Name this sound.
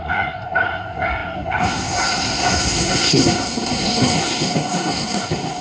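level crossing train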